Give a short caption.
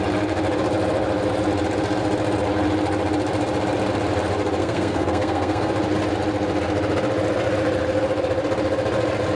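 An engine idling at a steady, unchanging pitch.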